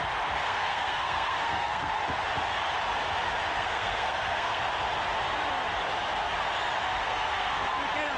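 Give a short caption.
Arena crowd cheering and shouting without a break at a boxing knockout.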